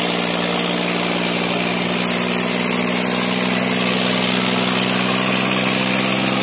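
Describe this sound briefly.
Farmtrac 60 tractor's diesel engine running under load as it pulls two harrows through soil.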